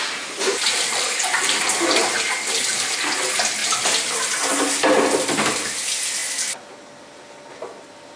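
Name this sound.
plastic packaging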